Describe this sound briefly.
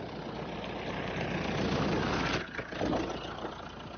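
Off-road SUV driving: steady engine and road noise that dips.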